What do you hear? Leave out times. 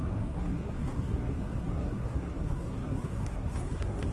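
Steady rain with scattered drops tapping irregularly on an umbrella overhead, over a steady low rumble.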